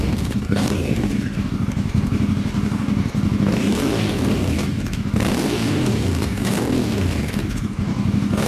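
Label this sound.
motorcycle engine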